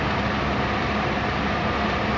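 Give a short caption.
Steady engine and road noise of a car driving along, an even drone with a constant hum and no breaks.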